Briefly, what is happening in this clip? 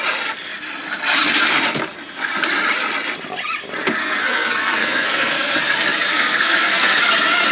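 Electric motors and geared drivetrains of 1/10-scale RC crawler trucks whining under hard throttle while their tyres spin and spray sand and gravel on a steep hill climb.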